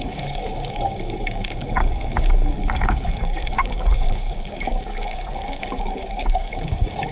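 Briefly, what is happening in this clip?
Underwater sound heard by a camera in its housing: a scuba diver's regulator breathing, with exhaled air bubbles rushing and bubbling past and water moving around the camera.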